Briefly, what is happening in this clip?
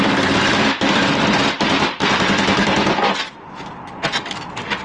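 A strip of sheet steel being hammered and bent into shape on a metal workbench: long spells of rapid metallic clatter and scraping, broken by short pauses.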